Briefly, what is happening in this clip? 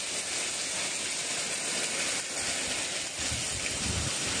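Heavy tropical downpour: dense, steady hiss of rain falling on the ground, plants and roof.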